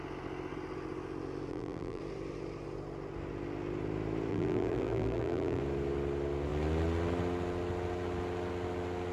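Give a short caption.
Viking 90 aircraft engine and propeller of a powered parachute running up during a static thrust test.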